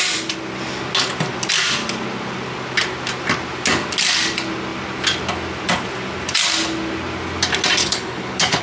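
Ryobi cordless driver with a socket spinning out the steel side-cover bolts of a Predator 212 engine in several short runs, among many sharp metallic clicks and clinks of the socket and loosened bolts.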